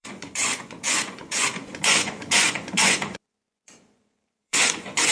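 Ratchet wrench clicking in quick back-and-forth strokes as it loosens bolts on a washing machine's tub. There are two runs, with a short break between them.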